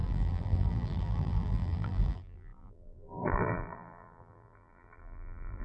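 BB pistol shot bursting a jumbo water balloon, heard slowed down: the outdoor background turns muffled about two seconds in, then a single deep, drawn-out crack about a second later that fades slowly.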